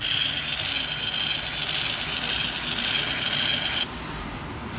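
Die-cast toy car giving a steady mechanical whirring for about four seconds, then dropping off.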